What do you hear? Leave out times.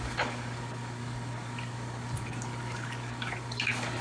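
Milk poured from a plastic gallon jug into a glass measuring cup, faint, with a few light clicks and knocks from handling the jug and its cap.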